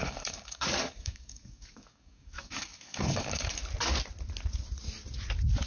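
A long-handled tool scraping and sweeping across dry, stony dirt ground in a string of irregular strokes.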